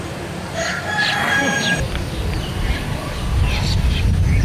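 A rooster crowing once, about a second in. Then a low, steady rumble of outdoor ambience sets in, with short chirps of small birds near the end.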